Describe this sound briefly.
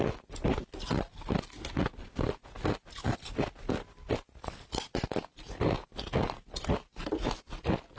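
Crunchy white freezer-frost ice being chewed.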